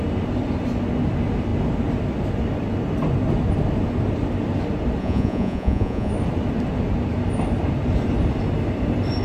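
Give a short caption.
Queensland Rail EMU electric train heard from inside the carriage while running along the line.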